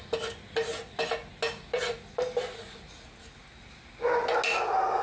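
A wooden spatula knocking and scraping against a metal frying pan, about ten quick strikes each with a short ring, as the last of the fried pork is scraped out. Near the end a rooster starts crowing and is the loudest sound.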